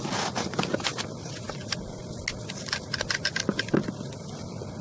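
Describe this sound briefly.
Small stones clicking, knocking and scraping on a cardboard box lid as gloved hands set them down and shuffle them into place.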